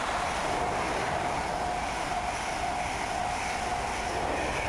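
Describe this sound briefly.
Locomotive-hauled Mark 3 passenger train running through the station at high speed.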